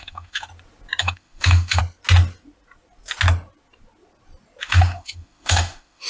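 Typing on a computer keyboard: irregular keystrokes, with about half a dozen louder strokes spread through, as a terminal command is typed and entered.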